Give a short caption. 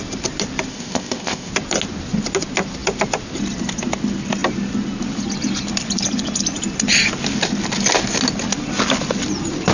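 Scattered light clicks and taps of a bamboo stick working food in a small bowl.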